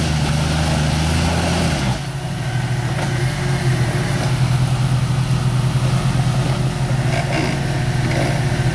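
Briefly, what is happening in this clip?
Lifted 4x4 SUV's engine running at low revs as it crawls over rocks.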